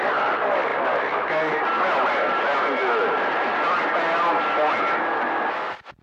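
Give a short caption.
CB radio receiving distant stations by skip on channel 28.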